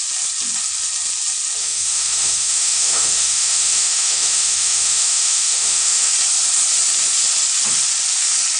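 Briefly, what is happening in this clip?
Chopped vegetables (red cabbage, carrots, green peppers) frying in oil in an aluminium pot, with a steady, loud sizzle and occasional scrapes of a spoon stirring against the pot.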